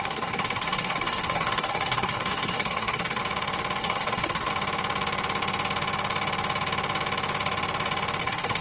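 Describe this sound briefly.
A steady, unchanging machine-like hum made of several fixed tones.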